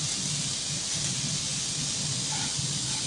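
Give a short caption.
Steady hiss, with a few soft rustles and light taps from hands tossing oil-coated dry vermicelli in a steel pot.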